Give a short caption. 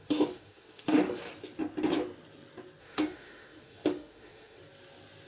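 A spoon scraping and knocking against an aluminium cooking pot as boiled pumpkin peel is stirred to cook off the last of its water. The clinks come in irregular bunches.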